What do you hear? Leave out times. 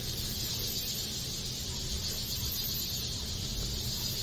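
Steady high-pitched insect buzzing over a steady low hum.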